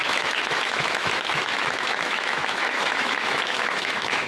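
Audience applauding: a dense patter of many hands clapping at once, which begins to thin out near the end.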